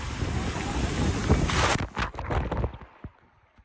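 Water rushing and wind buffeting the microphone during a ride down a water slide, ending in a splash into the pool about two seconds in. After the plunge the sound drops away sharply, muffled, with a few faint bubbly clicks.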